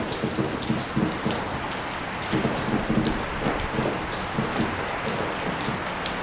Fraissinet-de-Fourques, France - Endless rain
In a time of rain don't stop, I seek a refuge in the first barn I find. A puny dog is wandering.